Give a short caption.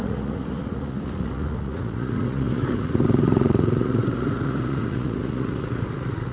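Yamaha Vixion motorcycle's single-cylinder four-stroke engine running while riding in traffic, with rushing air.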